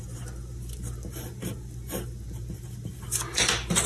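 Pencil writing on paper: faint scratching strokes, with a couple of sharper taps near the end, over a steady low hum.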